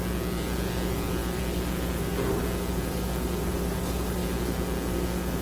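Steady room noise with a constant low electrical hum, broken by a short knock right at the start and a fainter one about two seconds in.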